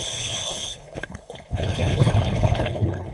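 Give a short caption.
Scuba diver breathing through an open-circuit regulator underwater. Each breath is a short hiss as the demand valve delivers air.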